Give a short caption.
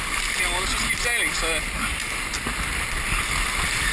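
Wind rumbling on the microphone and water rushing along a Hobie catamaran's hulls under sail.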